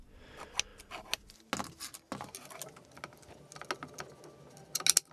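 Light, scattered clicks and clinks of small metal hardware and a hand tool being handled while fitting wheels and screws to acetal plates, with a few sharper clicks near the end.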